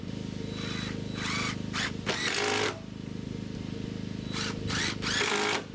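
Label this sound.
cordless drill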